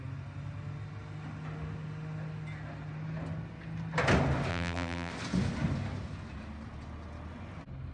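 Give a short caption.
Front-loading garbage truck's diesel engine revving to drive the hydraulics as its front arms lift a container of bulky junk over the cab.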